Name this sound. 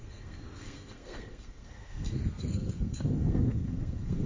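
climbing gear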